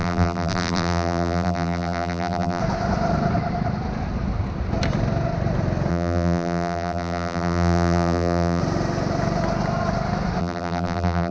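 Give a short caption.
Go-kart running at racing speed, heard from onboard: a steady engine drone whose pitch dips into the corners and climbs again on the straights, with a few sharp ticks.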